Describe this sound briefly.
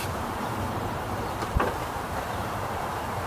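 A couple of sharp metal clicks and a short scrape as a 19 mm socket on an extension bar is fitted onto the serpentine belt tensioner.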